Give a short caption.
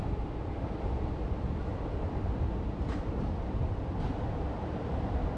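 Steady rumble of city traffic, with a few faint brief clicks.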